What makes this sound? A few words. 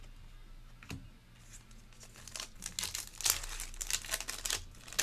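foil wrapper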